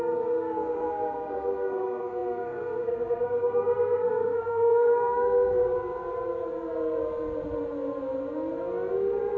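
Several outdoor warning sirens sounding together in the wavering attack signal of a weekly test, their pitches gliding up and down out of step with one another. About two-thirds of the way through, one siren sinks to a low pitch and winds back up.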